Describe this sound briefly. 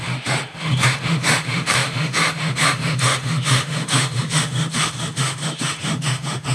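Hand saw cutting through a bundle of thin bamboo slats held in a wooden angle jig.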